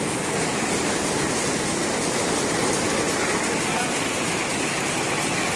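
Rapier looms running together in a weaving shed: a loud, dense, unbroken mechanical clatter.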